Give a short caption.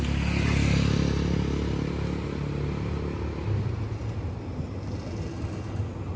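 City tram running past on its street tracks.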